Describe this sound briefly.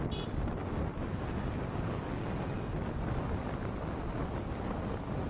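Wind buffeting the microphone of a camera carried on a moving vehicle, a steady loud rush mixed with road noise.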